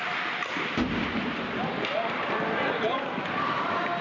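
Ice hockey rink during play: a steady murmur of spectators' voices over the game noise, with one heavy thump about a second in.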